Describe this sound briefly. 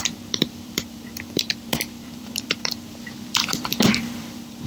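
Typing on a computer keyboard: irregular keystroke clicks, a few at a time with short pauses, as a short command is typed and entered.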